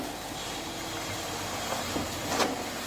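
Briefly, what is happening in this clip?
Truck-mounted concrete pump running with a steady engine drone while pushing concrete through its boom hose.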